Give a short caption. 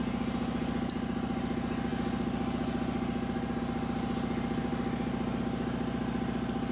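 A machine running steadily with a fast, even pulse, unchanged throughout.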